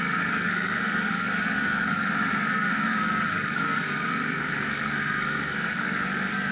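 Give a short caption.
BMW R1150GS boxer-twin engine running under way.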